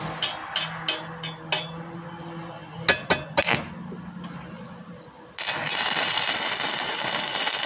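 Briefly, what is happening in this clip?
Stick-welding arc from an E6013 3/32-inch rod running at 45 amps DC electrode positive on 1/16-inch mild steel tubing, cracking and popping in a steady crackling hiss. First a few sharp clicks.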